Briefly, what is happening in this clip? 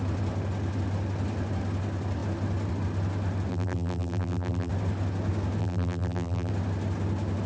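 Twin diesel engines of a Tamar-class lifeboat running steadily, a loud deep drone.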